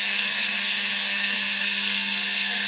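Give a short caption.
Spindle motor of a hobby CNC router running steadily at high speed, its bit milling a pocket in a block of foam: a constant hum with a hiss above it.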